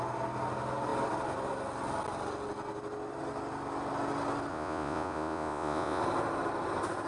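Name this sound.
bus engine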